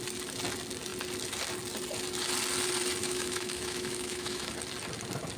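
Boiled chowmein noodles sizzling in hot oil in a wok while a metal spatula stirs and tosses them, scraping and clicking against the pan. The sizzle swells near the start and again about two and a half seconds in as the noodles are turned.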